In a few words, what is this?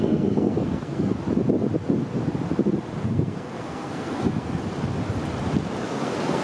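wind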